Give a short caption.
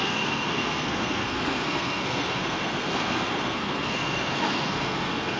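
Steady running noise of factory-floor machinery and powered roller conveyors, a constant whir with a thin high-pitched whine held through it.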